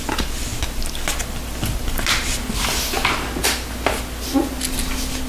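Baseball trading cards being handled and flipped through: soft rustles of card stock and scattered light clicks as cards slide and are set down, with a few sharper snaps about a second, two seconds and three and a half seconds in.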